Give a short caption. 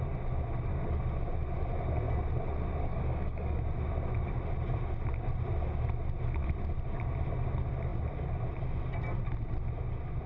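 1995 Jeep Wrangler YJ driving along a rough dirt trail: a steady low engine and drivetrain rumble, muffled by a GoPro's waterproof housing.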